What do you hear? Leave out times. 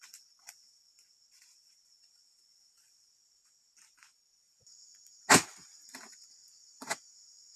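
Sharp chopping strikes of a dodos, a chisel blade on a long pole, jabbed into the bases of oil palm fronds.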